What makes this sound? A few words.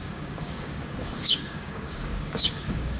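bird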